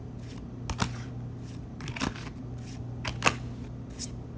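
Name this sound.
card pack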